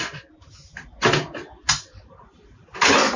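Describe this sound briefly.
Portable butane camping stove being loaded: the gas canister is set into its built-in compartment and locked in, giving a series of short clicks and clacks.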